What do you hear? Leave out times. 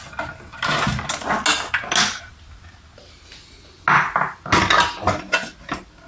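Clattering, clicks and knocks of a 3.5-inch floppy drive's plastic and metal case and its ribbon and power cables being handled.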